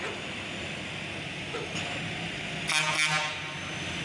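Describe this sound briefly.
Tractor towing two grain trailers approaching, its engine running steadily and growing louder as it nears.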